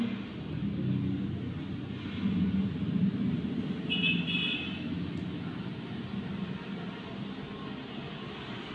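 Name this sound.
traffic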